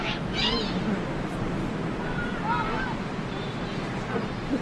Playground noises
Play-ground, kid, playing, children, playground, school, kids, swing, child, kindergarten, yelling